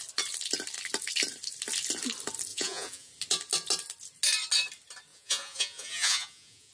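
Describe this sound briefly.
Tadka (tempering) for kadhi: spices crackling and sizzling in hot oil, with sharp pops and spatters and a few short pauses.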